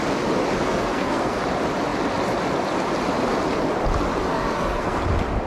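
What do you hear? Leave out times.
Kern River rushing over rocks in a shallow riffle, a steady loud rush of water.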